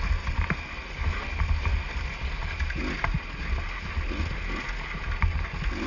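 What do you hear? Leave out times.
Dirt bike engine revving up and down over and over as the bike is ridden hard along a rough trail.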